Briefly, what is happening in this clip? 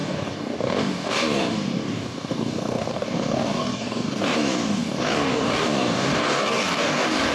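Several flat-track racing dirt bikes racing around a dirt oval, engines revving hard throughout.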